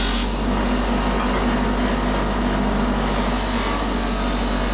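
Bench polishing machine running with a steady motor hum while a silver pen blank is pressed against its spinning polishing wheel, giving a constant rubbing hiss.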